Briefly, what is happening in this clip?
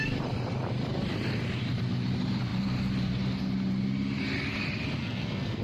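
Motor scooters and cars of a convoy passing close by, their engines running.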